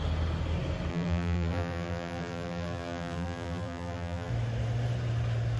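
Heavy truck engine labouring on a steep climb, over a broad hiss that fits heavy rain on the road. About one and a half seconds in, the sound changes to a steady low engine drone as a loaded truck strains up the hairpin, its rear tyres smoking.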